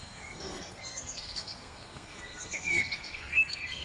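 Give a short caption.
Many small birds chirping and twittering in the background, with a few low thumps.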